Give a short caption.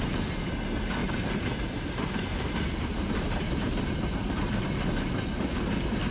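Freight train wagons rolling past at close range: a steady, loud rumble of steel wheels on the rails.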